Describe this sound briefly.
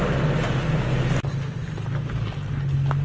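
Pickup truck engine running steadily at low speed while crawling over a rocky trail.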